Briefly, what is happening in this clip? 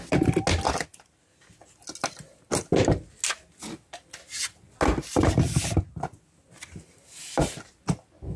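Fiskars X17 splitting axe splitting dry firewood on a chopping block: repeated sharp axe blows into the wood, with the wood cracking apart and split pieces knocking against each other as they are thrown aside.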